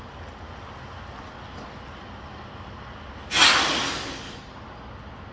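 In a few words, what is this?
air brake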